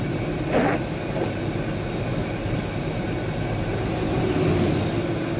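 Steady engine and tyre noise of a vehicle driving on a wet road, heard from inside the cabin. There is a short sound about half a second in and a swell of hiss near the end.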